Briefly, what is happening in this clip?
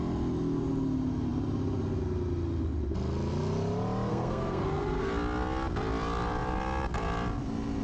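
Aprilia Tuono V4 1100's V4 engine with an SC Project CR-T exhaust, heard from the rider's helmet over wind rush.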